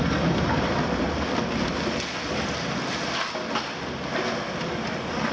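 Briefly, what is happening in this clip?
Demolition noise: a Cat 352F excavator's C13 diesel engine running while building rubble crunches, cracks and crumbles.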